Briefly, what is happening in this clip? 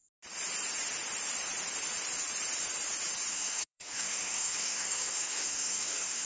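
A few scattered knocks and clicks of the aluminium pressure cooker being handled, over a faint steady high tone.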